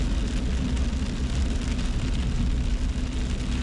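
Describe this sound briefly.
Steady car road noise heard from inside the cabin while driving in heavy rain: a low engine and tyre rumble with the hiss of tyres on the wet road and rain on the windshield.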